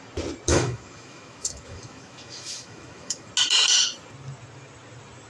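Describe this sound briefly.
A spoon clinking and tapping against an aluminium pressure cooker as spices are added, in a handful of separate short knocks.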